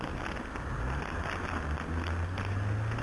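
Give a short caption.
Steady wind and road noise from a bicycle-mounted camera on the move, with scattered short knocks and rattles.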